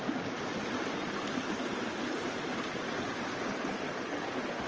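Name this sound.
stream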